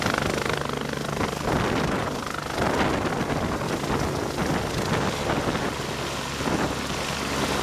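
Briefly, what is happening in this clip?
MBB/Eurocopter BK 117 twin-turbine rescue helicopter settling from a hover onto its helipad, its main rotor chopping and turbines running.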